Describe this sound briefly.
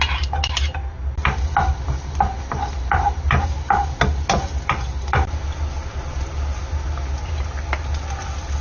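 A run of sharp clinks and taps first, as a spoon measures oil over a nonstick wok.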